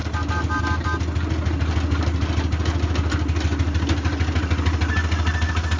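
6-inch scale Samson steam traction engine running along the road: a fast, even run of exhaust beats and mechanical clatter over a steady low rumble.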